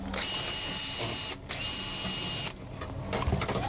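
Handheld power drill running in two bursts of about a second each, a steady high whine that spins back up after a short break. Then light metallic clicks and rattling as fittings are handled.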